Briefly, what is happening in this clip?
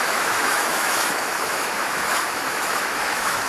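Sea waves washing onto a beach: a steady rushing of surf with no break.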